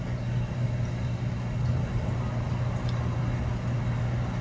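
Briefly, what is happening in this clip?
Steady low hum of a small electric motor running, with a few faint ticks.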